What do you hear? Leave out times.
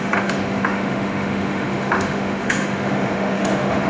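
A metal spoon clinking against a plate while eating: scattered light, sharp clinks.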